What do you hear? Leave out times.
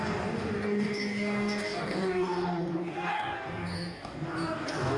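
A basketball bouncing repeatedly on a hardwood gym floor, under the steady talk of players and spectators, echoing in a large gymnasium.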